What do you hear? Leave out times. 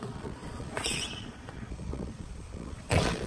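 Skateboard on a concrete skatepark: the board clacks onto the ground from a flip trick and its wheels roll briefly.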